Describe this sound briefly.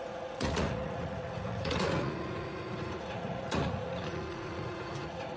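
Hydraulic charcoal tablet press running: a steady hydraulic-unit hum with a tone that cuts in and out, broken by four sharp clanks from the press and its wire-mesh conveyor.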